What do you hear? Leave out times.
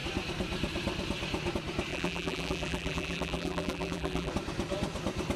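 Case steam traction engine's exhaust chuffing up the smokestack in a rapid, even beat as it works under load driving a sawmill.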